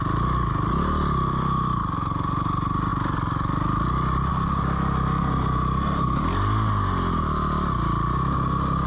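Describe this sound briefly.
Dirt bike engine being ridden on a trail, its pitch rising and falling over and over as the throttle is opened and closed, with a steady high whine throughout.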